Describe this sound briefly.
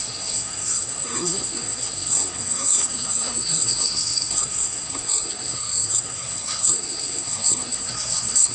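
Insects chirping steadily in grass.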